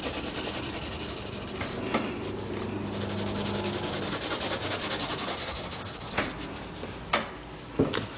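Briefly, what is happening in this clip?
Graphite pencil shading on sketchbook paper: a steady, scratchy back-and-forth hatching. It comes in three stretches.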